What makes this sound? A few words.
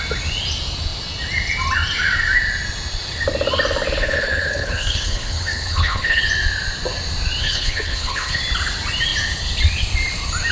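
birds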